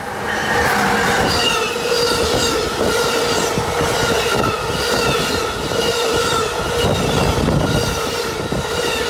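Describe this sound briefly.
Amtrak Northeast Regional train, hauled by an ACS-64 electric locomotive, passing at speed on curved track: loud wheel-on-rail rumble with a steady squealing tone.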